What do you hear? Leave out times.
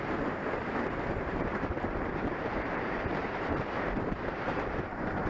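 Wind buffeting the microphone of a handlebar-mounted camera on a racing bicycle at speed: a loud, steady, low rush with no breaks.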